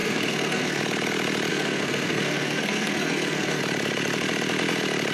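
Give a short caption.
ZiD Taiga-214 two-stroke chainsaw idling steadily on the ground with no one at the throttle.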